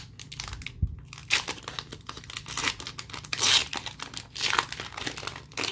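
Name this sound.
foil wrapper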